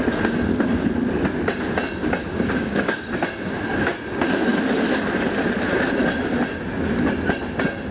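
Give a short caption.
Passenger train running along the line, heard from on board: the wheels clatter over the rail joints above a steady rumble and a constant high tone.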